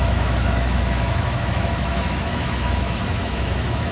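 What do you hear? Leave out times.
Amtrak Capitol Corridor passenger train pulling out, its bilevel cars rolling past at low speed with a steady low rumble of wheels on the rails.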